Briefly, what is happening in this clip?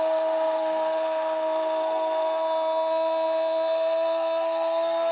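A Spanish-language TV football commentator's goal cry.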